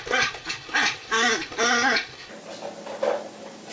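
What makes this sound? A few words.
dog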